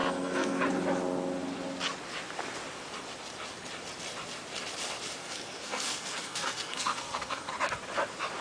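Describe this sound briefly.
Épagneul de Saint-Usuge spaniels panting and pushing through dry leaf litter and grass.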